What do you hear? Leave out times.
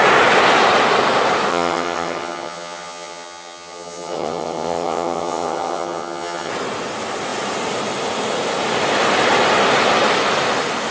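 Sea surf.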